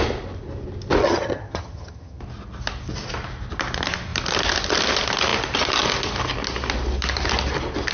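Plastic motherboard packaging crinkling and crackling as hands lift it off and out of the box. There is a sharp click just after the start, a short quieter spell, then dense crinkling through the second half.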